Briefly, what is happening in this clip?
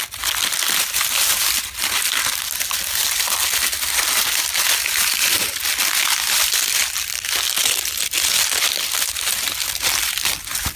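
Dry corn husks and leaf litter crackling and rustling as gloved hands rummage through them and peel husks off leftover ears.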